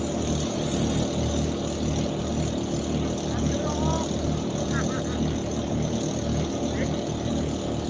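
Outrigger boat's engine running steadily under way, a constant low drone with no change in speed.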